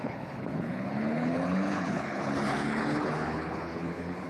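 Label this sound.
motorcade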